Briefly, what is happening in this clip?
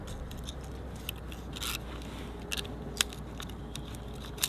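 Knife blade shaving down a split stick of wood held upright on a chopping block.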